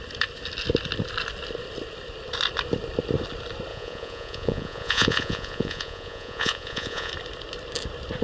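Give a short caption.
Muffled underwater sound from a camera in a river current: a steady hum with scattered sharp clicks and knocks.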